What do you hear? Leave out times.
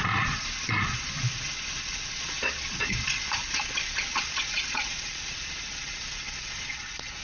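Diced potatoes sizzling in a frying pan with a steady hiss.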